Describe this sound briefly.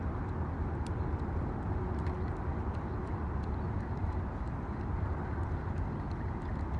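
Fixed-spool fishing reel being wound steadily as a feeder is retrieved across a pond, under a steady outdoor hiss, with a few faint clicks.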